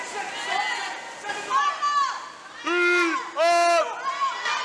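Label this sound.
shouting, whistle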